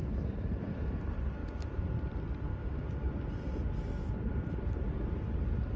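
Low, steady rumble of a passing diesel bulk-carrier's engines and machinery, with a few faint steady whining tones above it.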